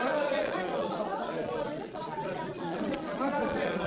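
Many people talking at once in a room: the overlapping chatter of a crowd of reporters.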